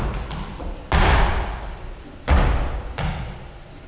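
Thumps beaten out to mimic a march's bass drum and side drum: heavy thumps at the start, about a second in and about two and a half seconds in, with lighter knocks between them.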